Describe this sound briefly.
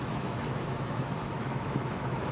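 1979 Pontiac Trans Am's 403 V8 with Flowtech and Magnaflow exhaust, heard from inside the cabin while driving.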